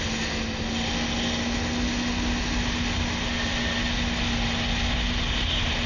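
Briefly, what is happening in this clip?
Jet ski engine running under way, with rushing water and spray along the hull.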